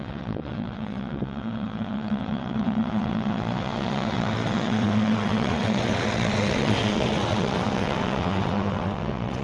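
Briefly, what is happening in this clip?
Street traffic with a box truck driving past close by.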